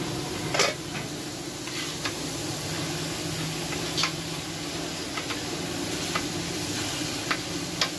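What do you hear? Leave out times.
Food sizzling on a large flat iron tawa griddle, part of the time under a domed steel lid, over a steady low hum.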